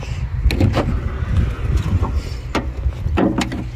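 Jeep Wrangler rear swing gate and flip-up rear glass being unlatched and opened by hand: a string of handle and latch clicks and knocks, the loudest a sharp clack about three and a half seconds in.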